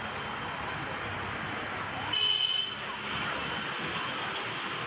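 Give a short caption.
Steady din of a crowded gymnastics venue, many voices and background noise blended into one hum.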